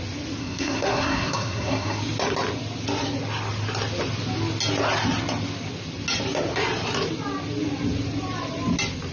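Metal spatula stirring and tossing chopped mixed vegetables in an aluminium pot as they fry over the stove, with a sizzle under it and several sharp scrapes and knocks of the spatula against the pot.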